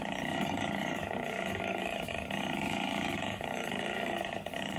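Small homemade steam engine running steadily on compressed air at about 5 psi, with a continuous mechanical running sound from its valve gear and linkage. The sound dips briefly about once a second.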